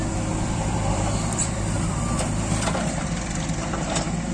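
Diesel engines running steadily: a JCB backhoe loader working its hydraulic arm to swing a bucket of soil over and dump it into a tractor trolley, with a Swaraj 744 FE tractor's three-cylinder diesel idling beside it. Scattered short knocks and clatter through it, and a sharper knock at the very end.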